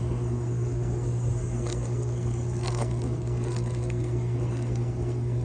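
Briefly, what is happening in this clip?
Rolling paper being handled and folded between the fingers: light crinkles and ticks over a steady low hum.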